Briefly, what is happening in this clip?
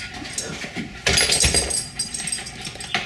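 Rustling and knocking of a plastic pet crate as a Jack Russell terrier is loaded into it.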